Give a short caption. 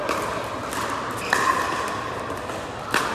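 Pickleball paddles striking a hard plastic ball during a doubles rally.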